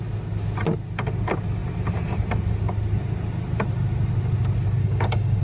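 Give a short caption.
A BMW's engine idling, heard from the trunk beside the battery.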